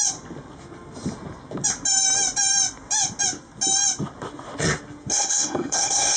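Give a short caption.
A dog biting and chewing a squeaky plush toy, making it squeak over and over in irregular bursts of short squeaks and longer wavering ones.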